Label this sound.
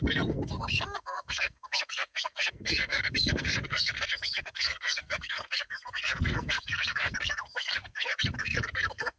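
partridge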